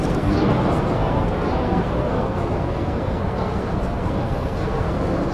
plaza de reina sofia, madrid
plaza al frente del museo de reina sofia, madrid